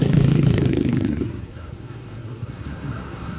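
A motorcycle engine passing close by on a busy street, rising to its loudest about half a second in and fading away by about one and a half seconds in, over a steady hum of traffic.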